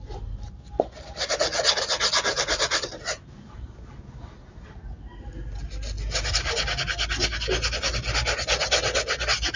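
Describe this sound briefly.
Soapy shoe brush scrubbing a wet canvas shoe in quick back-and-forth strokes. It goes in three spells.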